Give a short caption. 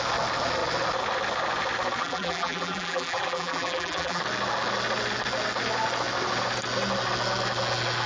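Aquarium pump humming steadily with a low hum and hiss.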